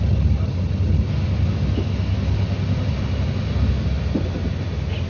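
Steady low rumble of a TER commuter train running on the rails, heard from inside the passenger carriage.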